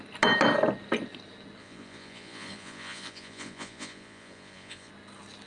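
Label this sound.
teacup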